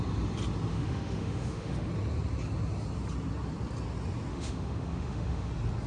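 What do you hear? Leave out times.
Outdoor city background noise: a steady low rumble, with a few faint clicks scattered through it.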